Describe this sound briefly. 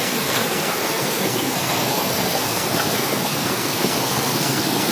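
Water rushing and splashing as it runs in thin sheets and small cascades down a smooth sloping rock face: a steady, even rush.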